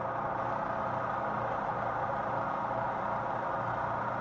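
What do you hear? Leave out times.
Lagun knee mill running steadily as an end mill in a Cat 40 tool holder cuts a metal block held in a vise: a continuous machining noise at the test cut of the Cat 40 tooling.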